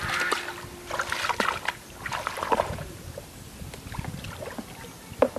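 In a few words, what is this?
water splashing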